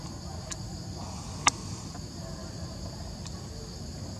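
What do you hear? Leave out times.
A steady, high insect chorus over a low background rumble, with four sharp clicks.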